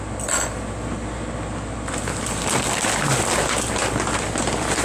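Stiff plastic dog-food-bag quilt material crinkling and rustling as it is handled, with small clicks of sewing clips being taken off. There is one click about half a second in, and the crinkling starts about two seconds in and grows louder.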